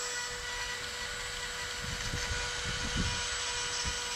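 Hand-held rotary die grinder with a small burr running at steady high speed, grinding corrosion out of the aluminium powerhead's raw-water cavity where the oil return passage leaked, to clean it up for welding. A steady high whine over the grinding noise, growing rougher as the burr bites in around the middle.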